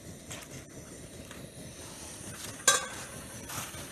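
Liquid-fuel camp stove burning with a steady hiss under a pot of hot water as snow is added to it, with a sharp clink of metal on the pot about two and a half seconds in and a softer knock a moment later.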